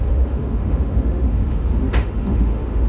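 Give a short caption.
Pesa EN97 electric multiple unit running at speed, heard from inside the passenger car.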